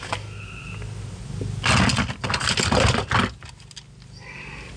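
Small plastic and metal toys clattering against each other in a cardboard box as they are rummaged through and a plastic toy airplane is pulled out. The clatter is loudest in a dense stretch about two seconds in, lasting a second and a half.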